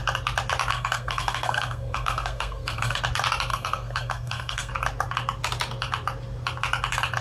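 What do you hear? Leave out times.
Fast typing on a custom mechanical keyboard with Holy Panda tactile switches lubed with Tribosys 3203, an FR4 plate, PBT keycaps and foam in the case.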